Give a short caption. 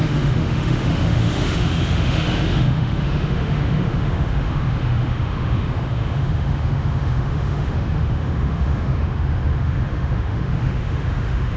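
Steady low rumble of city street traffic.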